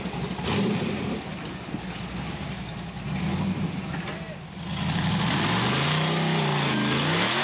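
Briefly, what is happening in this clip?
A rock buggy's engine revving up and down in repeated throttle bursts as it climbs.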